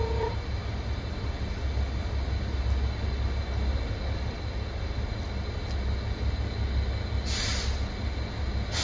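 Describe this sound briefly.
Diesel railcars, including a JR Shikoku 1500 series, idling at a station with a steady low engine rumble.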